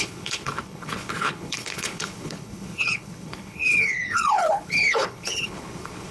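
Marker on a glass lightboard: a run of short clicks and taps, then squeaks in four short squeals, several sliding down in pitch, as a box is drawn around the written answer.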